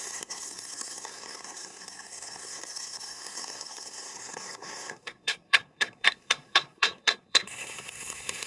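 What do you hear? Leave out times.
Stick welder's arc burning on a steel plate with a steady hiss and crackle.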